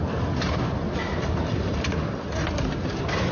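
Foosball in play on a Bonzini table: sharp, irregular clacks of the ball struck by the figures and hitting the table, over a background murmur of voices.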